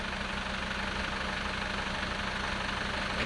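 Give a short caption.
Land Rover Defender diesel engine idling steadily.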